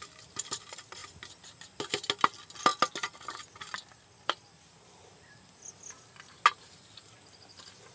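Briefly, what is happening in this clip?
Stone roller crushing dry spices (cumin seeds, peppercorns, chilli) on a flat stone grinding slab.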